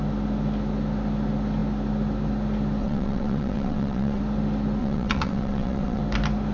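Steady low electrical hum with a faint fan whir from the computer setup, and two short sharp clicks about a second apart near the end, from the computer's keyboard and mouse as the program is worked.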